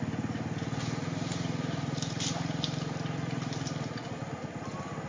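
A small engine running at idle with a fast, even low putter that fades away about three and a half seconds in, with a few sharp clicks over it.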